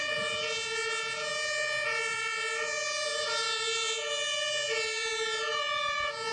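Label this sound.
siren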